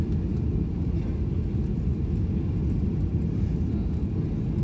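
Steady low rumble of a Boeing 737-800 airliner in flight, heard inside the cabin: engine and airflow noise.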